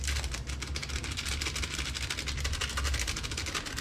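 Small plastic spice packet crinkling in the fingers as ground cumin is shaken out of it, a fast run of fine crackles over a steady low hum.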